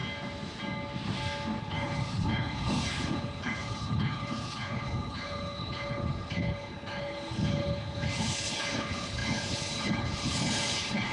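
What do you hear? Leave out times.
Narrow-gauge steam locomotive.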